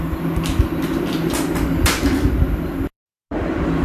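A steady low hum with scattered faint rustles and clicks, cut off by a sudden total dropout of about half a second near the end.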